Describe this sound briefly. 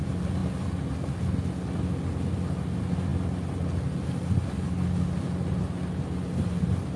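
Steady low hum of a boat's motor running at constant speed.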